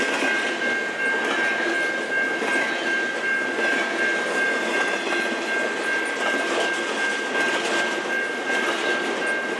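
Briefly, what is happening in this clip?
Double-stack intermodal well cars rolling past close by: a steady rumble of wheels on rail with clickety-clack and occasional sharp clanks. A thin, steady high-pitched tone rings on over the rumble.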